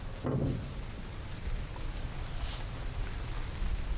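A steady, even hiss with a low hum underneath, and a short voice sound about half a second in.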